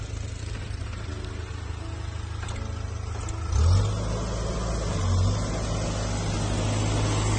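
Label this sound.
diesel engine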